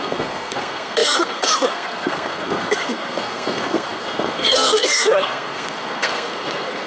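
A person coughing in two short bouts, one about a second in and another about five seconds in.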